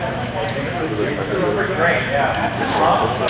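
Low background talk in a large hall, then near the end one sharp clash of training longswords, with a brief ring after it.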